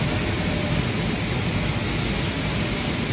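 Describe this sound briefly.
Maize flour milling machinery running steadily: a loud, even mechanical noise with a faint steady hum beneath it.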